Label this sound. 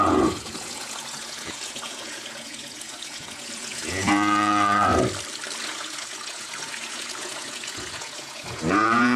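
cow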